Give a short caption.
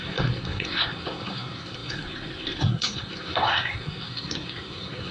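Samosas deep-frying in hot oil, a steady sizzle.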